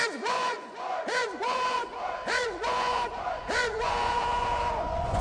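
A group of voices chanting in unison, short shouted phrases in a steady rhythm, the last syllable held longer, with a deep boom swelling near the end.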